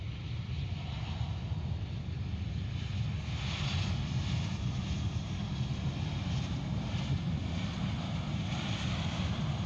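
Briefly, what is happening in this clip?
Jet engines of an AirAsia airliner landing and rolling out along the runway, heard across the airfield as a steady roar.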